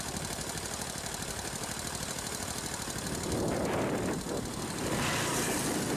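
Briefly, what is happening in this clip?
Motorbike engine idling steadily.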